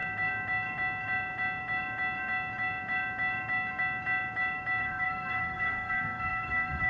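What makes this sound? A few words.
train bell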